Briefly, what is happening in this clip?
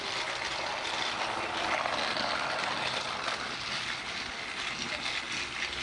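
Battery-powered TrackMaster Shooting Star Gordon toy engine running steadily along plastic track, its small geared motor whirring.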